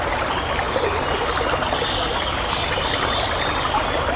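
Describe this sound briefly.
Babbling brook running steadily, with a songbird singing three long bouts of rapid high notes over it.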